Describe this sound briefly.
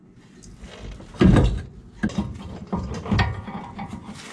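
Irregular metal clanks and knocks.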